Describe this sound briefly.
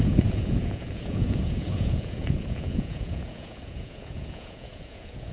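Mountain bike rolling fast downhill over a leaf-covered, rocky trail: wind buffets the action camera's microphone over the rumble of the tyres, with a few sharp knocks from the bike.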